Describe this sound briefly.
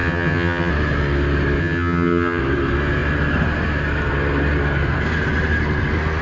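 Honda CR250R's 250cc two-stroke single-cylinder engine running under throttle as the dirt bike is ridden along a trail.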